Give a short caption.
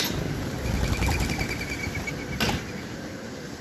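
Birds at a seed feeder.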